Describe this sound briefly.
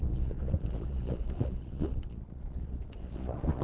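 Outdoor ambience of a flowing river with low wind rumble on the microphone and water moving around the wading angler, with a few faint ticks.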